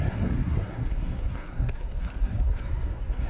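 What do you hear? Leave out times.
Wind buffeting a chest-mounted action camera's microphone on a mountain bike descending dirt singletrack at speed, over the rumble of knobby tyres on the trail.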